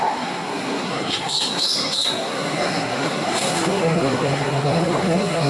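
Three sharp bird calls in quick succession about a second in, over steady street noise. In the last few seconds a low rumble builds as a Toden Arakawa Line streetcar passes.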